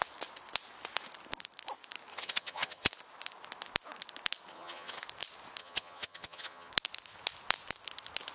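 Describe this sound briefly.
Small wood fire crackling and popping as split kindling catches over its tinder bundle, with many sharp snaps over a faint hiss.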